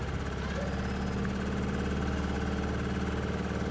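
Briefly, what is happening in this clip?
Boat engine running steadily, an even low drone, as the boat moves along a narrow canal.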